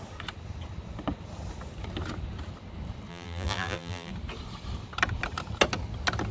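Gloved hands threading a thin wire through the end of a snowmobile exhaust spring: scattered light metallic clicks and scrapes, thicker in the last few seconds, over a low steady hum.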